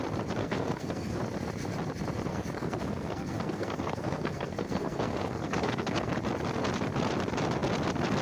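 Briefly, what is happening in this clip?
Wind rushing over the microphone of a rider moving at highway speed, mixed with engine and road noise.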